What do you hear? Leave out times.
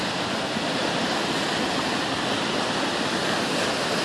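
Creek in flood: muddy whitewater rushing through rapids, loud and steady.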